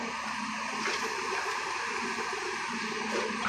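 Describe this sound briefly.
Diesel hydraulic excavators running.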